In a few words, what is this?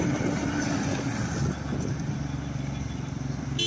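bus engine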